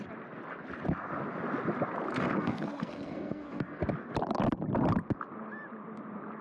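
Shallow sea surf sloshing and splashing right at the microphone, with many sharp splashes over a steady rush of water.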